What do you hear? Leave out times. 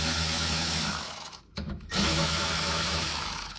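A power tool run in three bursts.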